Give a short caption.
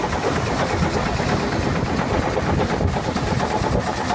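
A boat's engine running steadily.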